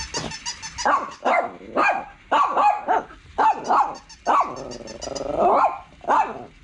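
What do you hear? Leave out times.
A Shih Tzu barking again and again in short, sharp barks, with growling between them, as it play-fights with stuffed toys.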